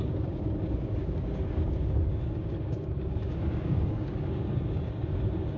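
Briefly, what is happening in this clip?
Steady road and engine noise heard from inside a moving car's cabin, a continuous low rumble with a faint hum.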